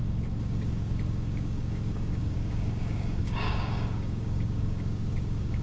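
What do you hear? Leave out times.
Regular light tick-tock of a solar-powered coffee-man figurine over a steady low hum.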